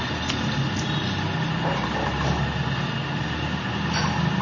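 Low steady rumble of an engine running in the background, with a few light clicks near the start and about four seconds in.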